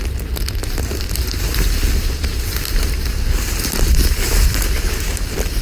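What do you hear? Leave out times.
Dry grass and brush rustling and crackling underfoot as a walker and a leashed wolf push through tall dry grass.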